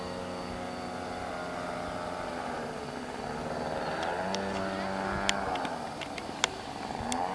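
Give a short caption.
Caudron C.366 Atalante's propeller engine running in flight overhead, its pitch sweeping down and back up as the plane passes and turns.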